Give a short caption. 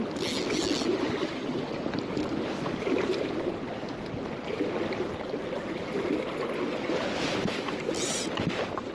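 River water running steadily past the microphone, swelling and easing unevenly, with a few short clicks.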